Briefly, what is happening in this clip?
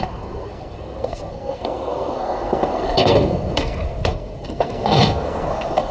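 Skateboard wheels rolling over concrete and skatepark ramps, with repeated sharp clacks of the board popping and landing.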